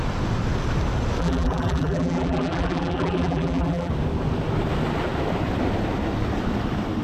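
Ocean surf washing and breaking over coastal rocks, with wind buffeting the microphone: a steady, rushing noise.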